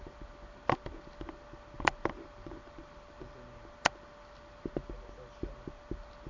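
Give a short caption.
Scattered sharp clicks, five in all, over faint low knocks and a steady electrical hum from a webcam microphone.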